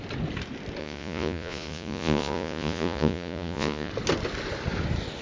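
Wind and water noise aboard a small open boat on choppy water, with a few sharp knocks on the hull or deck scattered through the middle.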